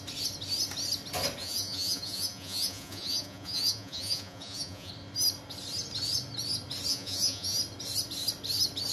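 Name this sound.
pigeon squab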